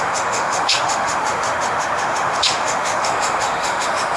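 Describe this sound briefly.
Woodpecker nestling begging from its nest hole: a fast, continuous, high-pitched chatter of repeated notes.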